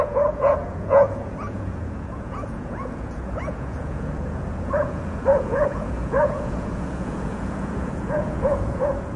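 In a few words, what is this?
dog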